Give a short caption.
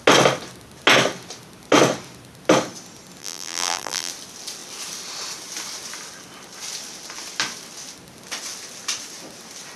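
A series of about a dozen sharp knocks. A few come spaced out first.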